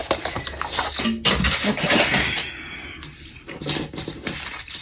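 Rustling and light handling noises, plastic packaging and stiff materials being moved and set down, in irregular bursts with a few soft knocks.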